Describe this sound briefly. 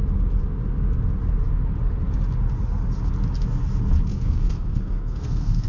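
Cabin sound of the Haval H6-GT's 2.0-litre turbo four-cylinder driving at low speed: a steady low engine and road rumble.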